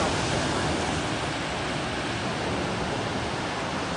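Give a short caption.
Ocean surf breaking and washing up a sandy beach: a steady rush of noise that swells and ebbs in long waves.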